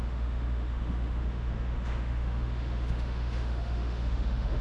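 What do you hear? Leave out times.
Steady low rumble of city background noise, like distant road traffic, with a few faint clicks and taps.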